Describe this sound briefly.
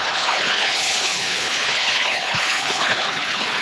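Vacuum cleaner running steadily, a loud rush of air with a constant high whine, as its hose nozzle with a rubber pet-hair attachment is worked over a car's carpeted floor mat.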